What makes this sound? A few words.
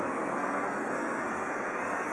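airliner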